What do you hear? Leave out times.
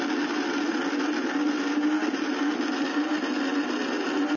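Electric mixer-grinder running steadily with a hum, grinding garlic, ginger and whole spices into a wet paste.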